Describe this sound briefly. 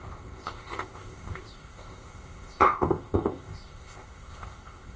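Light clicks and scrapes of a screwdriver working on the metal parts of an old pellet gun on a wooden workbench.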